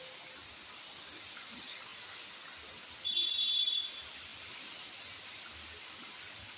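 Fountain jets spraying and the water falling back, a steady high hiss. A brief high whistling tone sounds about three seconds in.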